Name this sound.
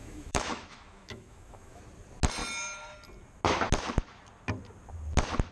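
pistol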